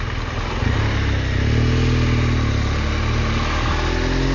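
BMW R1200 GS flat-twin boxer engine under way, its note jumping about half a second in, rising and falling in pitch with the throttle, then climbing again near the end. A steady rush of wind noise runs underneath.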